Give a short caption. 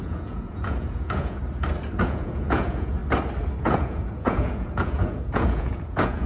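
Z3-class tram rolling slowly across the railway tram square.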